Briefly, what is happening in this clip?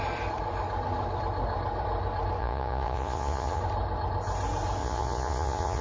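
Huina 1/14-scale RC excavators working: their small electric motors whine in short runs that rise to a steady pitch and fall away as the booms, arms and slewing move, over a steady low engine-like drone.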